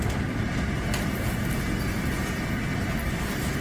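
Butter sizzling and foaming as it browns in a stainless steel skillet, over a steady low rumble, with a couple of light spatula scrapes near the start and about a second in.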